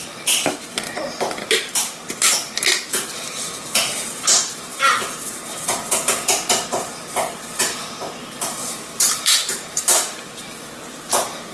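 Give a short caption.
Kitchen handling sounds: a spice shaker rattled in quick runs of taps over a raw beef roast, with scattered clicks and knocks of containers and a knife handled on the counter and cutting board.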